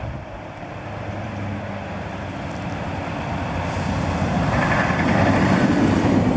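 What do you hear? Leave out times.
Scania logging truck loaded with timber approaching and passing close by.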